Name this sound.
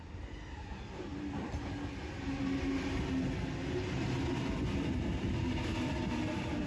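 train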